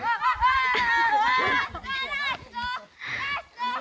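Children's high-pitched squeals and laughter: one long call in the first two seconds, then shorter ones.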